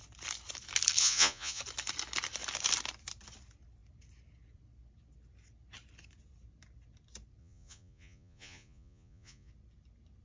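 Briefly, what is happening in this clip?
A trading card booster pack wrapper being torn open.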